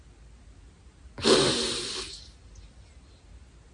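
One loud, breathy vocal outburst from a woman, muffled behind the hands held over her mouth, about one and a half seconds in, fading away over about a second.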